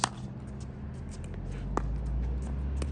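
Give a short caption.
Pickleball rally: paddles striking the plastic ball with sharp pops.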